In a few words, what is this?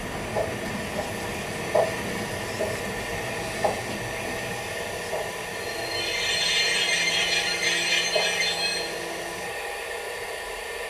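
model locomotive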